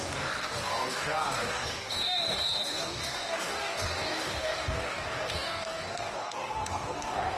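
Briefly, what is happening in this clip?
A basketball bouncing on a hardwood gym floor amid indistinct voices of players and spectators, echoing in a large gymnasium.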